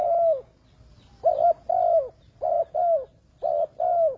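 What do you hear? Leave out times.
Spotted dove cooing, short falling coos repeated in quick groups throughout.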